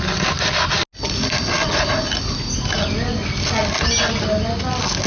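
Cleaver chopping crisp fried fish on a thick wooden chopping block: scattered knocks, the loudest about four seconds in, with a few quick chops near the end.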